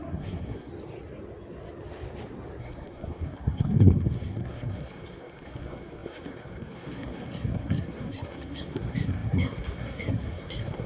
Soundscapes > Nature
Birds from wetland in Bogotá
Sounds from the bird rail on a wetland from Bogotá, Colombia.
birdsounds, noisywind, wildlife